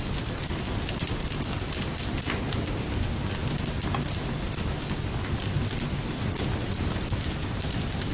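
Small wood fire crackling in a stone fireplace: irregular sharp snaps and pops, several a second at times, over a faint low rumble.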